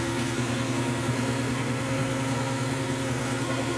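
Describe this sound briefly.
Turbocharged Subaru EJ flat-four engine idling steadily.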